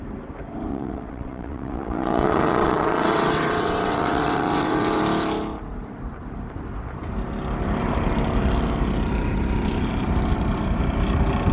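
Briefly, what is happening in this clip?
Third-generation Coyote 5.0 V8 in an S197 Mustang, running on E85, accelerating hard in several pulls, heard from a car alongside and behind it over road noise. Its sound swells and falls with each pull, with a clear lull between the first two.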